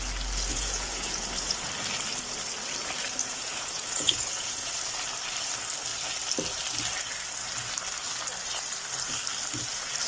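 Chicken and carrot sticks sizzling steadily as they fry on high heat in a nonstick pot, with a silicone spatula stirring them and knocking softly a few times.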